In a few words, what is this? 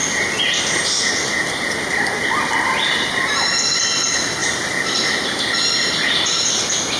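birds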